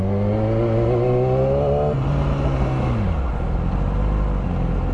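Car engine accelerating, its pitch rising for about three seconds, then dropping away about three seconds in as the revs fall, over a steady low road rumble.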